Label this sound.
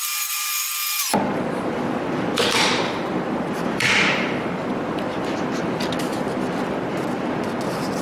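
woodworking tools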